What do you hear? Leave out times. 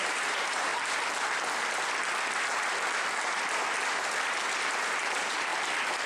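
Audience applauding, a dense, even clapping at a steady level.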